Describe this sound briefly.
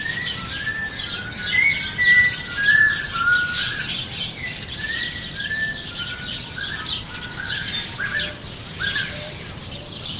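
Songbirds chirping and twittering continuously, many short calls and trills overlapping, as in an outdoor dawn-chorus ambience.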